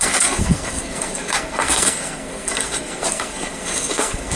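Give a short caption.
Fishing tackle being rummaged through by hand.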